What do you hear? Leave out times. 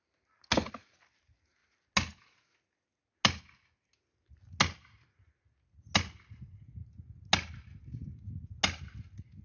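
Firewood being chopped.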